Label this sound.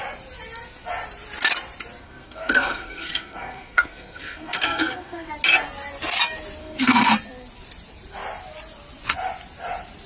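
ladle and pot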